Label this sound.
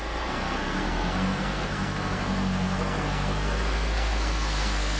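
vehicle engine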